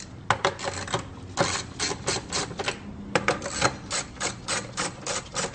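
Ratchet wrench with a 10 mm socket on an extension clicking in quick back-and-forth strokes, about four clicks a second, as it loosens an engine cover bolt.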